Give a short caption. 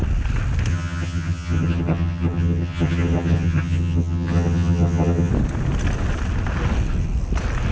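Wind buffeting the microphone of a mountain bike riding fast down a dry dirt singletrack, over a steady rumble of tyres on the trail and frequent small clicks and rattles from the bike.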